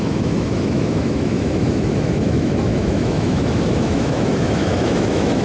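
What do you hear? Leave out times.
Ocean surf.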